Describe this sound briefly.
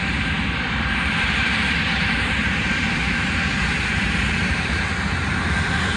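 Cessna Citation X business jet taxiing, its two Rolls-Royce AE 3007 turbofans at taxi power: a steady whine and rush that grows gradually louder as the jet draws near.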